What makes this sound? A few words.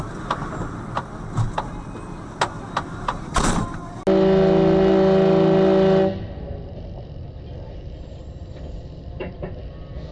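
vehicle horn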